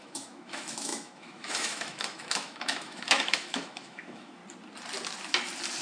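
Plastic snack bags crinkling and rustling as they are handled, with irregular clicks, and sour jelly beans dropping into a ceramic bowl at the start.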